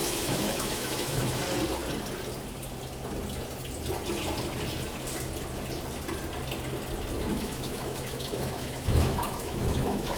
neoscenes: Flinders Street Station loo
Melbourne VIC, Australia